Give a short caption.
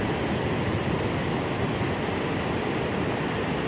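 Creek rapids rushing over rock ledges: a loud, steady rush of whitewater.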